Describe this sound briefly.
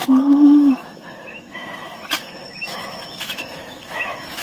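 Insects chirping steadily in undergrowth, with a running series of short high chirps.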